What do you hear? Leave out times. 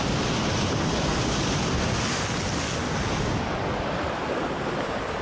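Ocean swell breaking and washing over a coastal rock ledge, with wind buffeting the microphone.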